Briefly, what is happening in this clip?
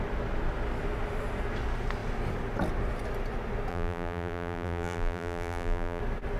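Steady background hum.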